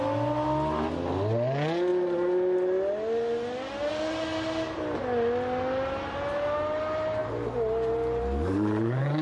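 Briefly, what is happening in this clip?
BMW E92 M3's V8 engine accelerating hard, its pitch climbing through each gear and dropping sharply at every upshift, with spells of lifting off and revving down in between.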